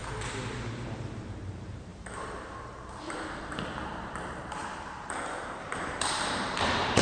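Table tennis rally: the ball clicking off the paddles and the table, about one hit every half second to second. A louder burst of noise comes near the end.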